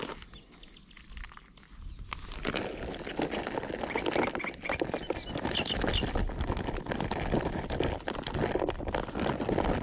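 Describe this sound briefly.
Plastic bait packaging crinkling and rustling as carp groundbait ingredients are handled and mixed.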